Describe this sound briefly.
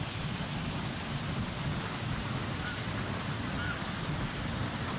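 Steady rushing of a waterfall and water tumbling over rocks, with a few faint high chirps over it now and then.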